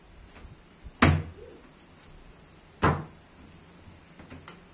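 Sharp knocks of a butcher's knife coming down onto a stainless steel table while cutting up raw chicken, three in all about two seconds apart, the last right at the end.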